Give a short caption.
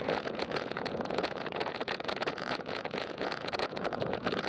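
Steady wind rush and riding noise on an action camera's microphone while moving along, with no clear engine note.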